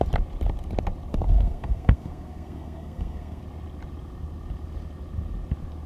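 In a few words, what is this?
underwater camera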